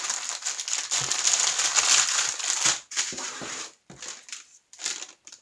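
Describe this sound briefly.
Clear plastic bags and packets of diamond painting drills being handled and crinkled.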